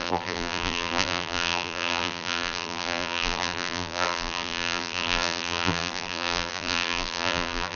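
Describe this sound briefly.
Mountain bike climbing a rough, stony trail: tyres crunching over loose rock and the bike rattling with many small knocks, along with the rider's hard breathing.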